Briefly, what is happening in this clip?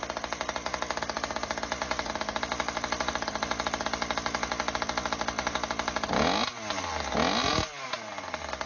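Two-stroke chainsaw fitted with an expansion chamber exhaust, idling with a rapid pulsing beat and a sound like a dirt bike.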